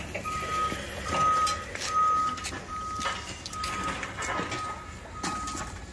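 A vehicle's reversing alarm beeping at an even pace, about one beep a second, over a low steady rumble.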